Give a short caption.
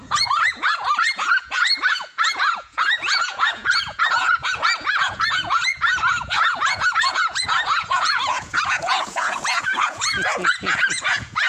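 A pack of dogs barking and yapping without a break, many short overlapping barks at once, as they hold a cornered lizard at bay.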